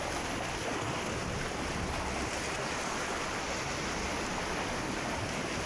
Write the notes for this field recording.
Binaural recording of waves hitting rocks in the small cove near the beach. Binaural recording made with DPA 4560 on Tascam DR 100 MK III.